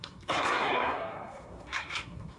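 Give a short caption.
Gunfire.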